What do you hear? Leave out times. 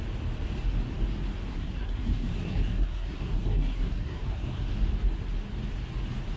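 A car driving through heavy rain: a steady low rumble of the car on the road, with a fainter even hiss above it.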